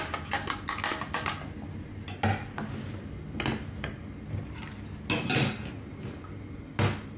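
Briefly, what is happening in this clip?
Metal camping cookware being handled and packed: an aluminium kettle, a brass alcohol stove and stainless steel cups clink and knock against each other and the metal table in an irregular run of separate strikes.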